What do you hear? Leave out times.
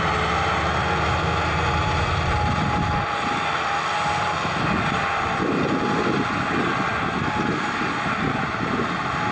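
Kubota M6040SU tractor's diesel engine running steadily under load while pulling a disc plough through a stubble field, mixed with the grinding of the discs through the soil.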